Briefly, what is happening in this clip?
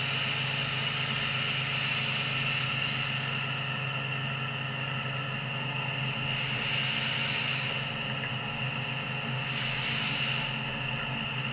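Tkt48 steam tank locomotive standing with steam hissing from it over a steady low hum.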